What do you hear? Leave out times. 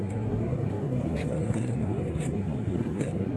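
Steady low rumble of distant city traffic, with a few faint clicks over it.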